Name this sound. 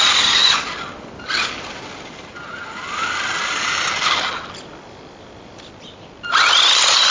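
RC car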